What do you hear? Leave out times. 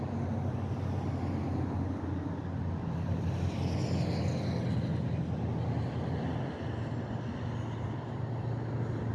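Diesel engine of an approaching Union Pacific maintenance-of-way train: a steady low engine hum and rumble.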